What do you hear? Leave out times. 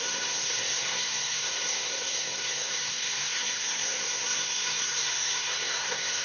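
Sawmill band saw running and cutting lengthwise through a large log as it is pushed along the table by hand.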